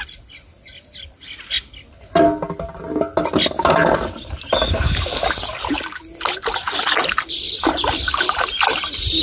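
Water splashing and sloshing as a person moves about in shallow pond water, with scattered sharp knocks. Birds chirp in the background through the second half.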